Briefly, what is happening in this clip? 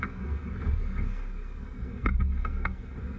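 Whitewater rapids rushing around a wooden drift boat, with frequent sharp splashes and knocks of waves against the hull. Gusty low rumbles of wind buffet the microphone.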